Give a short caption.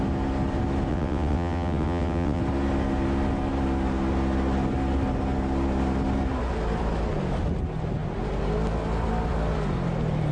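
Polaris RZR 1000 side-by-side's engine running at high, steady revs under throttle.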